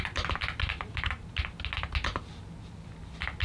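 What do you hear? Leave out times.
Typing on an Epomaker x Feker Galaxy80 mechanical keyboard with Feker White Marble linear switches: a quick, continuous run of keystrokes with a lower clash like marbles coming together, rounded off by higher clicks.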